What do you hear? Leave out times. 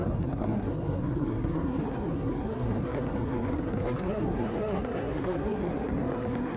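Honda CBR sport motorcycle riding at a steady cruise: wind rush on the camera microphone over the engine, whose faint tone drifts slightly up and down with the throttle.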